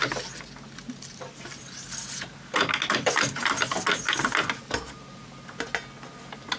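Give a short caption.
Studer A80 reel-to-reel tape recorder being readied: clicks and rattles of a tape reel being fitted and handled.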